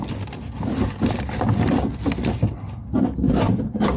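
Irregular knocks, taps and rubbing from a phone camera being handled and repositioned, with louder clusters in the middle and near the end.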